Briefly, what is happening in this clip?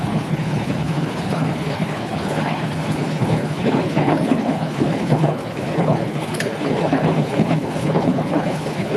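Running noise of an E2 series Shinkansen heard inside the car.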